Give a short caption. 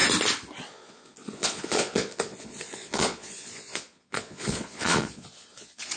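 Scissors cutting and scraping along the packing tape of a cardboard box in short, irregular snips and scrapes with brief pauses.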